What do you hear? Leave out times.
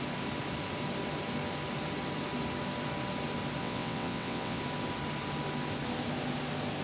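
Screw air compressor running steadily: an even machine noise with a constant hum beneath it.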